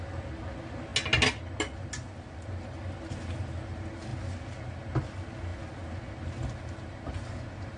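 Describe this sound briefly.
Steady low hum under the cooking.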